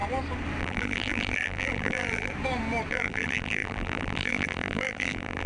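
Men's voices talking inside a bus over the steady low drone of the bus engine. The sound drops out for a split second at the very start.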